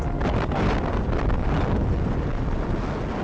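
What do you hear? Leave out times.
Wind buffeting the microphone of a moving motorcycle: a loud, steady rush strongest in the low end.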